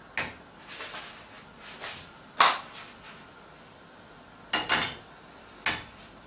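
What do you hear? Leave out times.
Kitchen utensils clinking and knocking against a frying pan and a mixing bowl.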